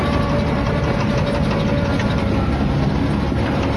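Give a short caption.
John Deere tractor's diesel engine running steadily while pulling a loaded trailer of oil palm fruit bunches, heard from on the tractor. Its note rises and falls slightly as it works along the rough track.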